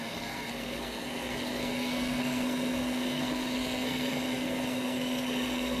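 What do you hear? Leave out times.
Electric hand mixer with twin beaters running in a stainless steel bowl of liquid egg-liqueur mixture. A few clicks come first.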